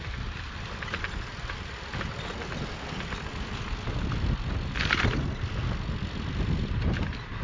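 Wind buffeting the microphone of a camera on a moving bicycle: an uneven low rumble with faint clicks, and a brief hiss about five seconds in.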